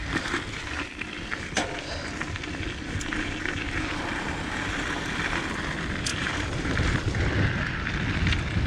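Diamondback Mission 2 mountain bike descending a dirt trail: a steady rush of tyres rolling over dirt and gravel with wind rumbling on the microphone, growing louder in the second half, and scattered sharp clicks and knocks from the bike, the loudest about one and a half seconds in.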